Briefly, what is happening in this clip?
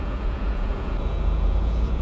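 Jeep Wrangler 392's 6.4-litre V8 engine running and revving.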